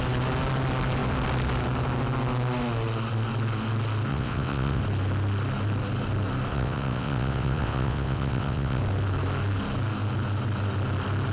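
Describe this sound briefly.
Yuneex Q500+ quadcopter's electric motors and propellers running loud and steady in flight.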